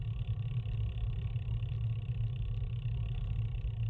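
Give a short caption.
Steady low rumble of a vehicle on the move.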